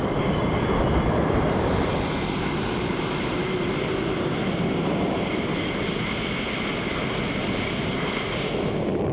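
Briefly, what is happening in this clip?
Jet engines of F/A-18 Hornet-family fighters running.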